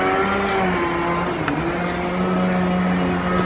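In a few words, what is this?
engine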